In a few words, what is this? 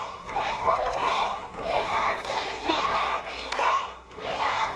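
children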